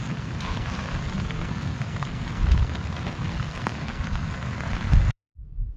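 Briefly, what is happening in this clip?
Steady rain falling on meadow grass and plants, an even hiss with a few low bumps.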